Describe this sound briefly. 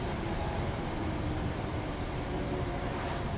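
Scania N230UD double-decker bus heard from inside the passenger saloon while under way: a steady drone from its diesel engine and driveline under road noise.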